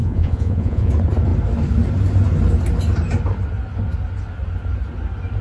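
Fuji elevator car standing at a floor: a low steady rumble with a light haze of noise and a few faint clicks.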